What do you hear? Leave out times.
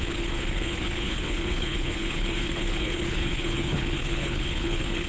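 Boeing 787-8 Dreamliner cabin noise by the wing: jet engines running and the aircraft rumbling along the runway for takeoff. It is loud and steady throughout.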